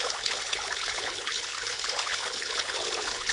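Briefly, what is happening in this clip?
Fountain jets splashing and trickling steadily into a stone basin.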